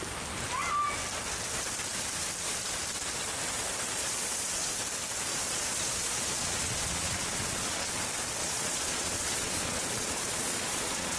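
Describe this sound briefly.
Heavy rain pouring steadily.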